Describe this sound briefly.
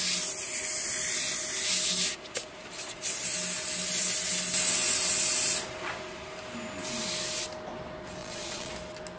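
Wood lathe running with a steady hum as the wooden vase spins.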